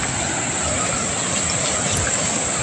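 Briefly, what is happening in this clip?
Steady high-pitched insect chorus, with soft rustling and footsteps through tall grass underneath.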